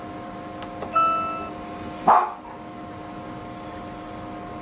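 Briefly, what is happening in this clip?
A dog barking.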